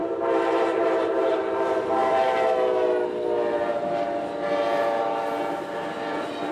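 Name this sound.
train horn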